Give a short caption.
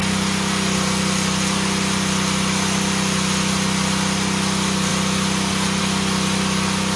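DeWalt 3600 PSI gas pressure washer running steadily, its engine under load while the spray wand hisses on concrete.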